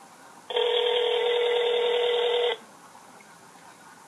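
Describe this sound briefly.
Ringback tone of an outgoing mobile phone call, heard through the phone's speaker.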